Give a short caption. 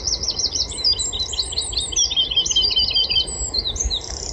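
Woodlark singing from a perch: a run of phrases, each a fast series of repeated high notes, some phrases falling in pitch, with short pauses between them.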